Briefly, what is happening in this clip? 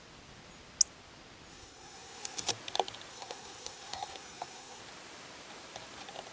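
Female northern cardinal pecking and cracking seeds on a wooden bird table close to the microphone.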